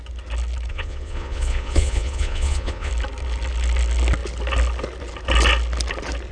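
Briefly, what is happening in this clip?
Wind buffeting an action camera's microphone while riding a mountain bike, with the clatter and rattle of the bike over rough ground.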